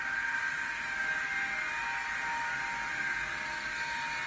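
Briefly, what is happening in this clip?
N gauge model locomotive running on the layout: a steady electric whir from its small motor, with a thin constant whine.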